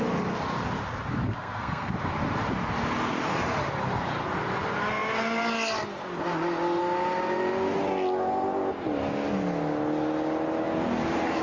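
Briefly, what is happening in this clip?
Sports cars with V8, V10 and V12 engines, among them a Lamborghini Gallardo, accelerating hard past one after another, each engine note climbing and dropping sharply at every upshift.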